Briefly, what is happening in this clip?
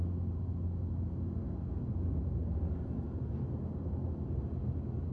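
A loud, steady low rumble with a deep hum under it, and no speech.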